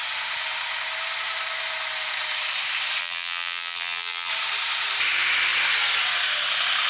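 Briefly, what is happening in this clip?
Engines of a tractor and motor-rickshaws running steadily on a muddy road, with a rattling clatter.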